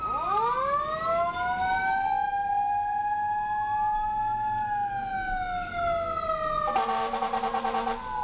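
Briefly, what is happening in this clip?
Fire truck siren wailing, two tones sweeping slowly up and down out of step with each other, heard from inside the cab.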